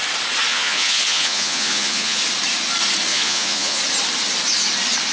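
Brief rustling over a steady outdoor hiss, loudest about a second in, with a few faint bird chirps near the end.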